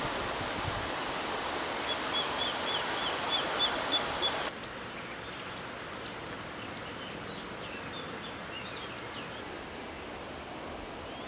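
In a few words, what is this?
river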